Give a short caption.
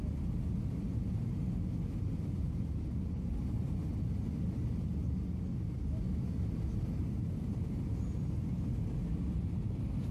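Steady low rumble of an airliner's jet engines and the rush of air over the fuselage, heard inside the cabin at a window seat as the plane descends. It holds even throughout, with no changes in pitch or level.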